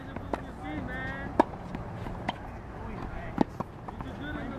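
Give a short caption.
Tennis rackets striking balls in a quick drill.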